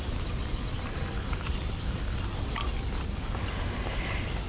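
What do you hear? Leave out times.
Steady outdoor ambience: a continuous high-pitched insect drone over a low wind rumble.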